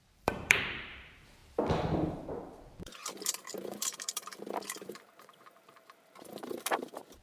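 9-ball break shot: the cue tip clicks against the cue ball and a fifth of a second later the cue ball smashes into the rack, with the pool balls clattering, clicking together and rolling across the table. From about three seconds in, a different sound takes over for about four seconds: rapid clicks with a held tone.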